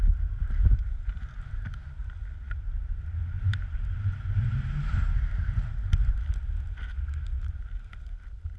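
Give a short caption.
Wind buffeting the microphone of a pole-mounted action camera during a fast ski descent through deep powder.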